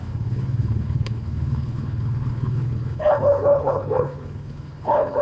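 Dog barking: a run of quick barks about three seconds in and a shorter run near the end, over a low steady hum.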